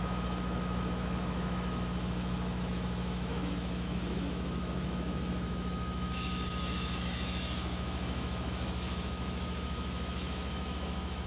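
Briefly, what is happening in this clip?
Freight train's boxcars rolling slowly past at close range on rough track, their wheels rumbling steadily over the rails with a low diesel engine drone underneath.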